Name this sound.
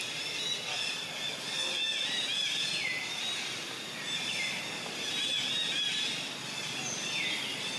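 birds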